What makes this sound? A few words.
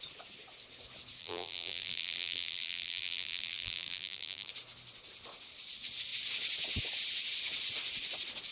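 insects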